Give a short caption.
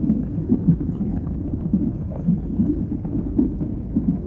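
Cabin roar of a Boeing 737's jet engines and rushing air during the climb after takeoff, a steady low rumble.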